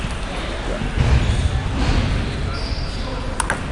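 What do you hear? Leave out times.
Table tennis ball striking paddles and table in a long back-and-forth warm-up rally.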